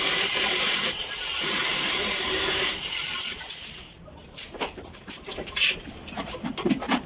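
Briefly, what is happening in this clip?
Hand tiling work: a trowel scraping tile adhesive in a plastic bucket and spreading it, with scattered knocks and scrapes.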